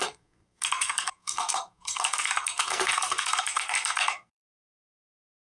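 Rapid typing on a computer keyboard, keys clicking in three quick runs with short pauses between, stopping a little over a second before the end.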